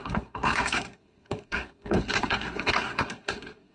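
Irregular clicks, taps and knocks of the scanner's plastic case and small plastic and metal parts being handled during disassembly.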